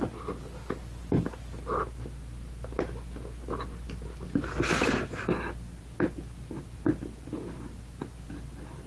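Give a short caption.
Fingers handling a cardboard smartphone retail box.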